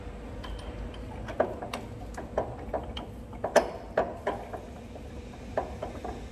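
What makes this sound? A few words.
milling cutter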